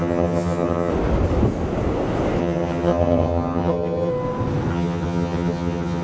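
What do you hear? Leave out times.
Bombardier R179 subway car running through a tunnel: a steady noise of wheels on rails.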